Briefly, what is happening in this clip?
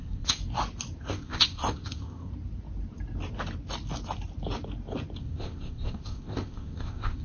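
Close-up chewing and biting of fried chicken and rice, a steady stream of small crunchy, moist clicks.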